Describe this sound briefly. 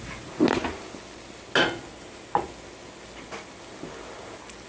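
A serving spoon scraping and knocking against a nonstick frying pan as sauce-coated chicken wings are scooped out.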